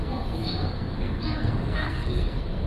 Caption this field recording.
Walking through the station, From the station hall to platform